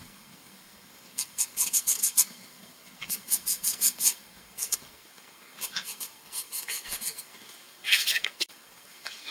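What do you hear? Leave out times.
Charcoal pencil scratching on drawing paper: several short runs of quick, rapid strokes with pauses between them.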